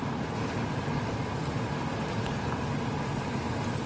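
Spiced coconut-milk paste bubbling and sizzling steadily in a pan on the stove.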